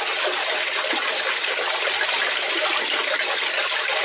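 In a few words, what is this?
sluice water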